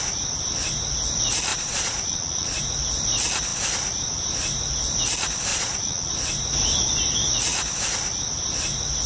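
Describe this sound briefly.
Steady high-pitched chirring of crickets.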